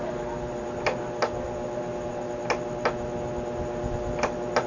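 Channel button on the front of a CRT television clicking as it is pressed and released, three presses about 1.7 seconds apart, over a faint steady hum.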